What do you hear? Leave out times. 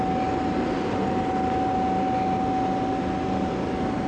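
A steady mechanical hum: a constant high tone over an even whooshing hiss, unchanging throughout.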